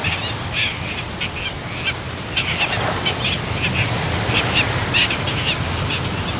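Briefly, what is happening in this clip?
Albatross colony calling: many short, scattered calls over a steady low rush of wind and surf.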